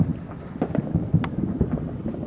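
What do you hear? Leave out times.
Fireworks and firecrackers going off.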